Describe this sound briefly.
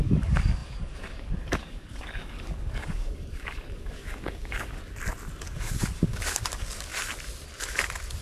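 Footsteps crunching through dry, cut crop stubble and straw in a harvested field, at a steady walking pace. A few low thuds come through as well.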